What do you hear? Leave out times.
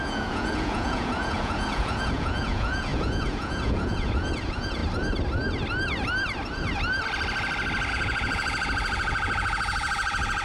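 Emergency vehicle siren sounding in traffic. It opens with a rising wail.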